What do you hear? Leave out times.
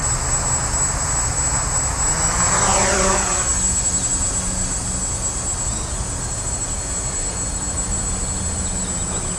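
Small electric quadcopter's motors and propellers buzzing as it takes off and flies.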